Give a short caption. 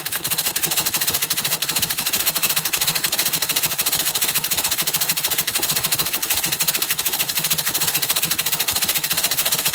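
Antique treadle sewing machine stitching fast and steadily while embroidering a satin-stitch rose.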